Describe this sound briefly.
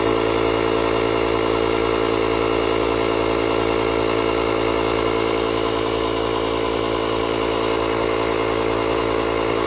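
Built-in air compressor of a JFEGWO 6000A 12-volt jump starter running steadily under load while it inflates a vehicle tire, a constant mechanical drone.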